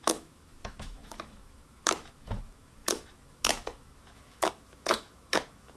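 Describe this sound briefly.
Fluffy foam slime being stretched and kneaded by hand, giving irregular sharp sticky pops and crackles in flurries.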